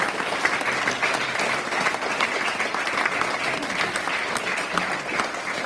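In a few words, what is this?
applause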